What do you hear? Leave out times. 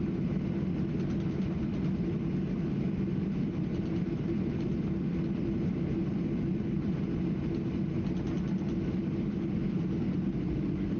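Steady cabin noise inside a Boeing 737-800 taxiing, its CFM56-7B engines at idle: a low hum with a couple of held drone tones, unchanging throughout.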